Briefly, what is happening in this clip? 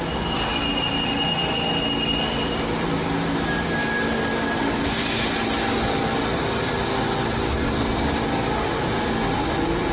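New York City subway train running through the station with a steady running noise, its wheels squealing on the rails.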